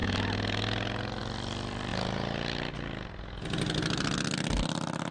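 Harley-Davidson touring motorcycle's V-twin engine running under throttle as the bike rides by. The pitch dips a little about two seconds in, then the engine picks up and runs louder around four seconds in.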